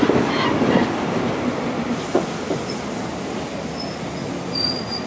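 Wheels of a slow-moving local passenger train rolling on the rails, heard from a carriage window, in a steady rumble that slowly fades. A single knock comes about two seconds in, and faint short wheel squeals near the end.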